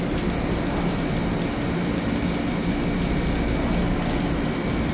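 Taiwan Railway EMU3000 electric multiple unit standing at the platform, humming steadily, with a faint steady high whine above the hum.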